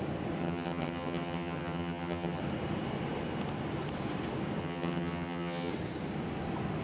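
Steady, loud low rumble of engine and vehicle noise on an airport apron, with a faint high whine and a few light ticks.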